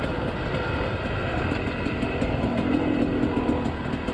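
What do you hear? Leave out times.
Two-stroke dirt bike engine under way on rough trail, the throttle opening and closing.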